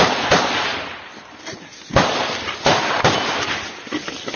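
Scattered small-arms gunfire: about three sharp shots in quick succession at the start, a brief lull, then three more single shots from about two seconds in.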